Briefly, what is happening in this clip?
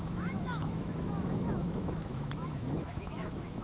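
Distant players and spectators shouting and calling across a soccer field, short unintelligible calls throughout, over a steady low hum and some wind on the microphone.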